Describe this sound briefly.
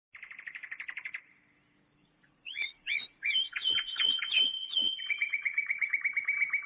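Songbirds singing in fast trills of rapidly repeated chirping notes, broken by short pauses.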